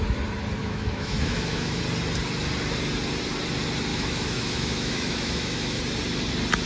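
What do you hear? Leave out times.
Steady low hum of a running vehicle engine.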